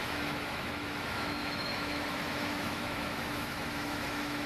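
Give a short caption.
Cotton-waste recycling machine running steadily: a dense, even mechanical noise with a constant hum.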